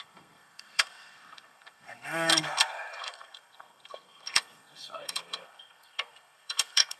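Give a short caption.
Small, scattered metal clicks and taps of a nut, bolt and wrench being handled while a locking nut is fitted behind a hood strut's mounting stud.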